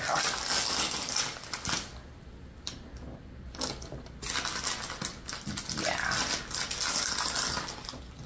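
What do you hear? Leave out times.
Thin plastic packaging crinkling and crackling as a small item is handled and unwrapped.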